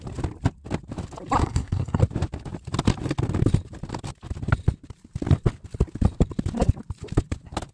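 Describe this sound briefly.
Irregular knocks and thumps of split firewood sticks being carried, dropped and stacked, mixed with footsteps, with a few short pauses.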